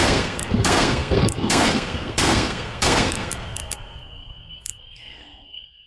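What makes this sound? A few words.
gunshots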